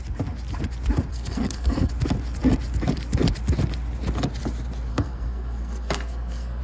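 Phillips screwdriver turning a bumper screw out at the wheel arch: a run of irregular clicks and knocks, a few a second, then two single clicks.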